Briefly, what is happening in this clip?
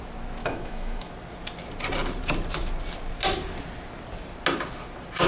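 Lacing a kayak's fabric skin onto the wooden cockpit coaming by hand: cord drawn through the fabric and pulled tight with a small wooden stick, giving irregular small taps, clicks and scrapes of wood and cord, with a few sharper clicks.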